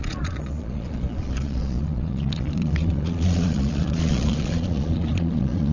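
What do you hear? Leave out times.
Cats eating dry kibble and wet cat food: irregular crunching clicks and wet chewing.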